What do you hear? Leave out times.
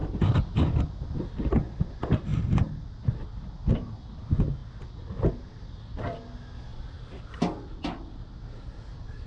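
Camera handling noise: irregular knocks, clicks and scrapes, tens of them at uneven spacing, as the camera is moved about and fitted against the truck's metal body.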